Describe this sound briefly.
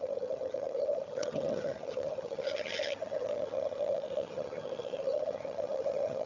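Lekking male black grouse: a continuous bubbling, cooing chorus of several males.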